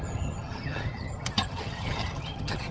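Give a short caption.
Open-air ambience: a steady low rumble of wind on the microphone, with birds chirping and giving fast high trills several times. The cast of the fishing rod makes no clear sound of its own.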